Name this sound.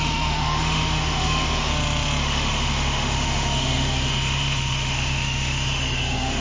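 chainsaw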